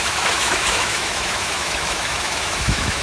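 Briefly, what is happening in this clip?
Shallow creek water running and trickling.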